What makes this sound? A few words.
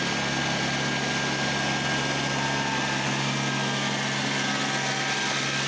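tractor engine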